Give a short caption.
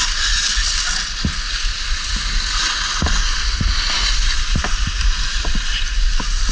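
Edges hissing and scraping over snow during a run down the slope, with a low wind rumble on the microphone.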